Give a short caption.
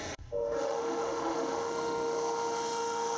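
Freight wagons rolling along the track.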